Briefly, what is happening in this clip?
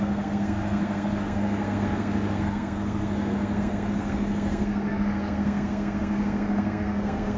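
Ship engines droning steadily with a constant low hum, mixed with water rushing in the wake of large river passenger launches running side by side.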